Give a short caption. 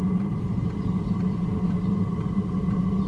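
A steady low machine hum with a faint high whine above it, running evenly without change.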